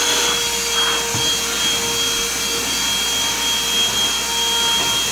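A steady mechanical whooshing hum, like a motor or fan running, with two faint constant whining tones, one low and one high; it does not change.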